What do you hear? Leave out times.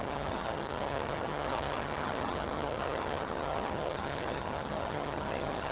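Twin Garrett TPE331 turboprop engines of an Ameriflight Fairchild SA-227AT Expediter running as the aircraft taxis and turns onto the runway: a steady propeller and engine drone.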